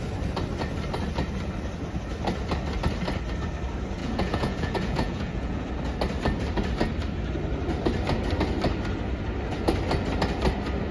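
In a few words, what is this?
steam train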